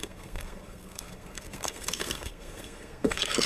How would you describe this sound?
Soundscapes > Indoors
تراشین قلم و نوشتن Persian Calligraphy and Preparing the Calligraphy Pen
She then records how the pen sounds like while doing calligraphy and writing. This recording was part of the Kativa project, a sonic heritage project, sets of field recorders that travel person by person throughout and possibly beyond Iran to collectively record sounds.
persian, Iran, writing, Calligraphy, Trimming